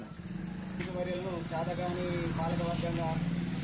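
A motor vehicle's engine running close by, a steady drone with a low pulse, getting louder about a second in and then holding.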